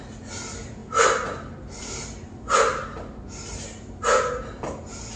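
A woman breathing hard through a cardio exercise, with a strong puffed exhale about every second and a half and weaker breaths in between.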